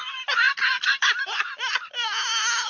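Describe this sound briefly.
Loud, high-pitched screaming and shrieking voices with bits of snickering laughter, in short broken outbursts without clear words.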